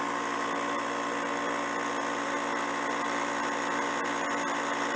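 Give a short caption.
Top Craft TCK 182 small electric air compressor running continuously, a loud steady motor-and-pump drone.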